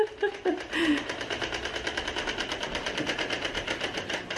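Small red Radio Flyer toy wagon being pushed across carpet with a dog riding in it, its wheels giving a fast, even clicking rattle of about ten clicks a second. A few brief vocal sounds come in the first second.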